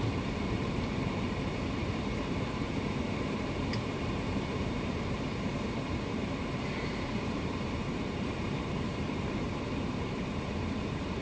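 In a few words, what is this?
car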